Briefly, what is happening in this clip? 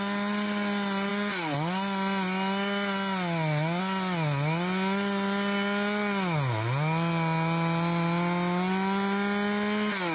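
Stihl MS 382 two-stroke chainsaw cutting into a large rain tree trunk.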